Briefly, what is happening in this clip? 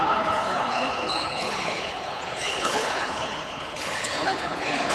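Badminton rackets striking shuttlecocks again and again on the surrounding courts, with a few short shoe squeaks on the court floor and players' voices, all echoing in a large hall.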